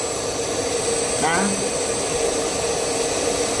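Electric motor of a belt-driven gem-faceting bench running steadily, a constant hum with hiss and a thin high whine. The bench is knocking, which she puts down to loose discs and a disc holder lying on top of it.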